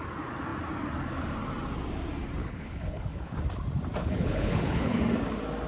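A car driving past on the street, its engine and tyre noise growing steadily louder to a peak near the end.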